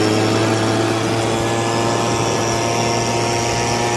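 Gas-powered Stihl handheld leaf blower running steadily at high throttle, blowing out a tractor's radiator.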